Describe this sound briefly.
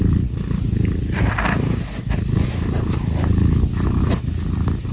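Russian Blue cat purring steadily and faintly while its head is being scratched, with a few soft rustles scattered through.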